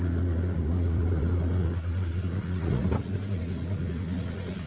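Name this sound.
motorcycle engine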